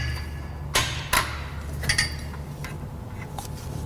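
A few sharp metallic clicks and clanks as the transmission's shift linkage arm is handled: a loud one at the start with a short ring, two more about a second in, a lighter one a little later, then only a faint low hum.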